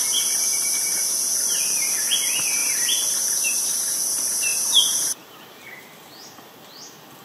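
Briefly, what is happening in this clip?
Tropical forest insects droning in a steady, high-pitched, unbroken chorus.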